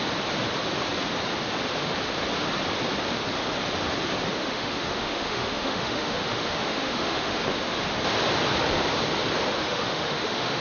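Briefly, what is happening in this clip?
Steady rushing of a swollen, fast-flowing river in flood.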